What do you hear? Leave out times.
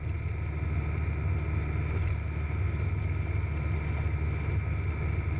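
Motorcycle engine running at a steady, even speed at low road speed, heard from a camera mounted on the bike, with a steady high whine above the engine note.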